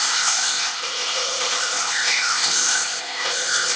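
Handheld angle grinder with an abrasive disc grinding the steel edge of a sword blade cut from a motorcycle brake rotor. A steady, hissing grind runs over a faint motor whine, dipping briefly about a second in and again past the three-second mark.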